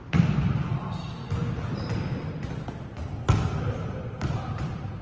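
Volleyballs being struck and bouncing on a wooden gym floor during a setting drill: a series of sharp slaps, the two loudest about half a second in and about three and a half seconds in, echoing in a large sports hall.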